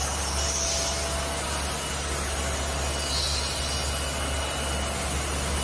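HB3000+ vibratory stress relief exciter, an eccentric-weight motor clamped to a welded steel frame, running steadily and shaking the frame to relieve welding stress. A constant low hum with a steady noisy buzz over it.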